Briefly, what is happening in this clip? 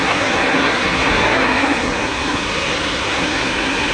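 Steady machine-shop noise of a horizontal boring machine at work, its spindle cutting into a loader arm under a stream of coolant.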